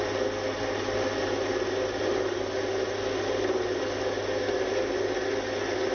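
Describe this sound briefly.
Sieg C3 mini lathe running under a turning cut, a high-speed steel tool cutting a cold rolled steel bar, with a steady motor hum.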